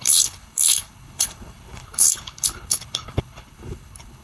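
SK11 Gear Tech 17 mm locking flex-head ratcheting wrench worked by hand: three short ratcheting bursts in the first second, another a little after two seconds, and single sharp clicks in between and just before three seconds.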